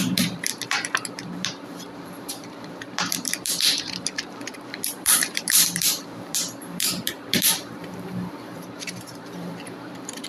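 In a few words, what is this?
candy wrapper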